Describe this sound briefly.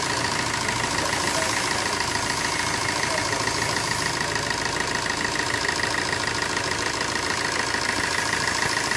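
Maruti Suzuki Swift's 1.3-litre DDiS four-cylinder turbo-diesel engine idling steadily, heard close up in the engine bay, running again after a fresh oil, oil filter and diesel filter change.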